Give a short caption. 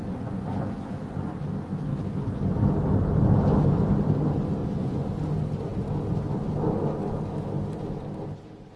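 Rain falling with rolling thunder.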